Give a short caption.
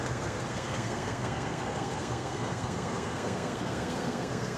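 Engine and road noise heard from inside a slow-moving vehicle's cab.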